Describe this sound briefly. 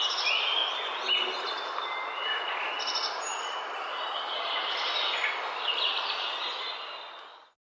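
Wild birds calling: many short whistled and chirping notes, some sliding downward, over a steady outdoor hiss.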